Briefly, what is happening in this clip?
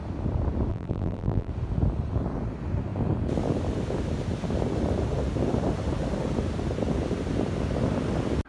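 Wind buffeting the microphone in gusts, over the rush of the Chikuma River running brown and in flood after Typhoon Hagibis.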